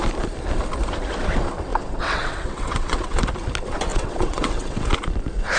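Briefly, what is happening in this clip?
Super73 S2 e-bike riding over a rough dirt trail: steady rattling, knocking and crunching from the bike and ground, with heavy wind rumble on the microphone.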